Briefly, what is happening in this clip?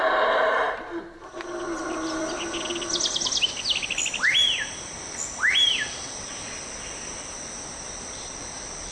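Birds calling over a steady high-pitched insect drone.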